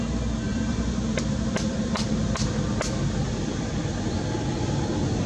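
Steady background hum with five sharp clicks, about two or three a second, between about one and three seconds in.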